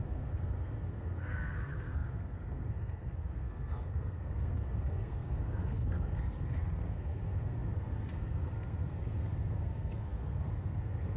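Steady low rumble of wind buffeting a phone's microphone outdoors, with a brief higher sound about a second in.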